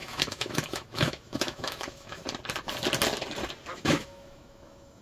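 A baby-wipe packet and wipes being handled: a run of crinkling and rustling that stops about four seconds in.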